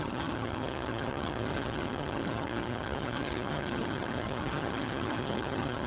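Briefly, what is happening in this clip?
Road noise inside a car at highway speed: steady tyre and wind hiss with a low engine drone that comes and goes, slowly growing louder.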